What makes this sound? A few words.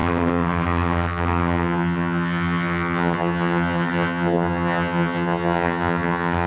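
jet engine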